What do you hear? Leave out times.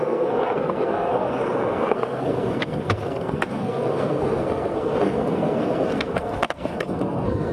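Skateboard wheels rolling over rough, worn asphalt, a continuous rolling noise. It is broken by sharp clacks of the board popping and landing.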